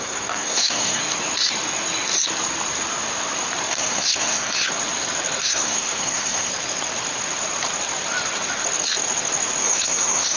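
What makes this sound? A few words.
insects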